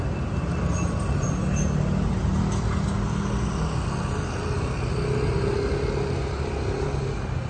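Steady low rumble of road traffic and vehicle engines in a busy street area.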